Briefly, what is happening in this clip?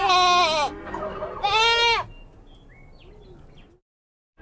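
Goats bleating.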